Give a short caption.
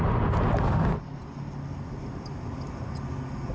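Steady low hum of an electric MotorGuide trolling motor pushing a kayak.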